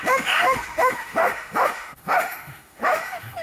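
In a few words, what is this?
dog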